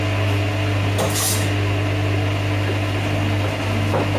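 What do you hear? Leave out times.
Samsung Eco Bubble front-loading washing machine running its fast wash cycle: a steady low motor hum with a few short clicks.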